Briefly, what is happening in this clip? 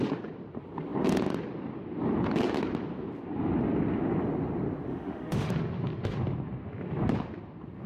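Aerial firework shells bursting in steady succession.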